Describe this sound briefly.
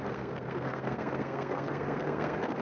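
Heavy wind rush buffeting a motorcycle-mounted microphone at road speed. Underneath it, the BMW K1300GT's inline-four engine is heard faintly, its pitch climbing a few times as it accelerates through the gears.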